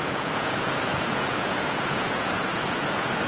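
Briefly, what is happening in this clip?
Steady, loud white-noise rush of Sekumpul Waterfall and the rapids of its stream tumbling over boulders.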